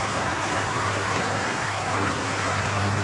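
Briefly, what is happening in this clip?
River water rushing steadily.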